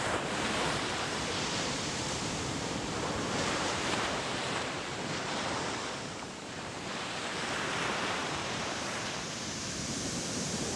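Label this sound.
ocean waves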